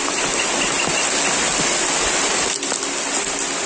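Steady rain falling, with a few soft strikes of a hoe digging into soil.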